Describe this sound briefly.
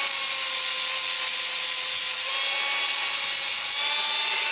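Cordless angle grinder running without a break, grinding a new edge onto the carbide teeth of a stump grinder's cutter wheel. The motor's whine sags and recovers in pitch as it bites, and the high grinding hiss breaks off briefly several times.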